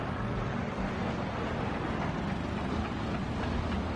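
Road traffic: a steady wash of vehicle engine rumble and road noise from vehicles passing close by.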